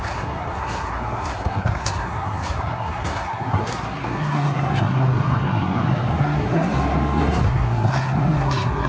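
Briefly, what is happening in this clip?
Steady footsteps on dirt and gravel over a constant hum of freeway traffic.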